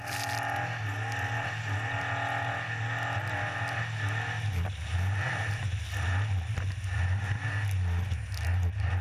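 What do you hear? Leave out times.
A racing powerboat's engine running at speed, heard from on board.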